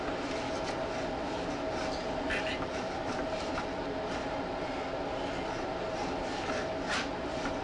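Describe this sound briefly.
Drain inspection camera's push cable being fed down a roof drain stack: a steady hum with frequent clicks and rattles as the camera head and cable knock along the pipe.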